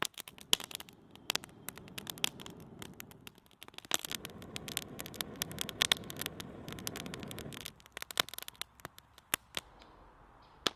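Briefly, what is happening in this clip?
Split-wood campfire crackling and popping.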